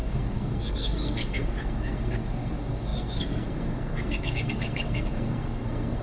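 Small birds chirping faintly over a quiet outdoor background, with a quick trill of repeated notes about four seconds in.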